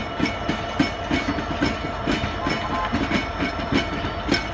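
Freight train of open wagons hauled by a Class 66 diesel locomotive moving slowly: irregular clicking and clanking of wagon wheels over rail joints, two or three knocks a second, over a steady hum.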